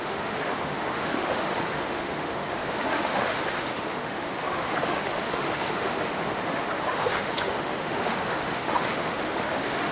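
Shallow water running steadily, an even rushing wash with a few faint ticks.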